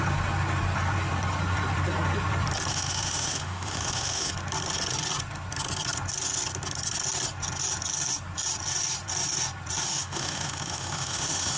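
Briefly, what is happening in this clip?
Wood lathe running with a steady motor hum while a hand-held turning tool cuts into the spinning wooden blank, a loud scraping in rapid, uneven strokes.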